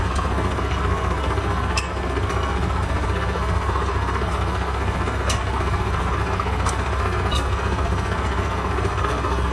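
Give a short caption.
Semi-truck diesel engine running steadily, with scattered short squeaks and clicks over it.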